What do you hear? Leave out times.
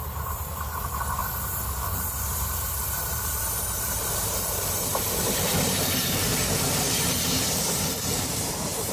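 Diesel-hauled passenger train going past: the WDP-4 locomotive's EMD engine hums as it approaches.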